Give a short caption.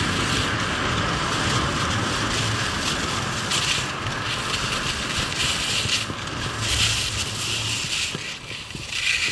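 Skis scraping and hissing over hard-packed piste snow on a downhill run, swelling and easing irregularly, with wind rushing over the microphone.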